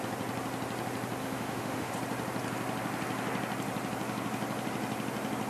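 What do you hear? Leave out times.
A steady engine hum, like a motor idling.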